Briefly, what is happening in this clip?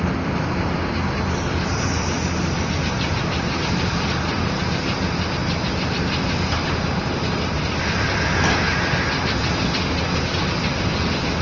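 Steady rumble of heavy construction machinery and road traffic, with diesel engines running continuously.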